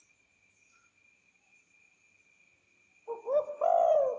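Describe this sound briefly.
Spotted dove cooing.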